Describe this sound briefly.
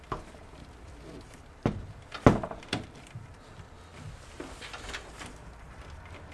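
Scattered clicks, taps and knocks of cables and plastic parts being handled and routed inside a desktop PC case.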